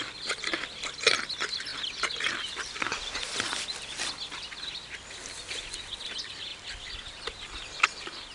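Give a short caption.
Outdoor ambience of birds chirping steadily.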